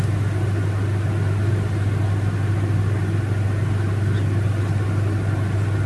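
Steady low room hum with a faint even hiss and a brief click at the very start.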